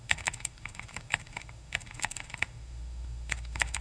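Computer keyboard keys clicking in quick, irregular runs of keystrokes. A low steady hum comes in about three-quarters of the way through.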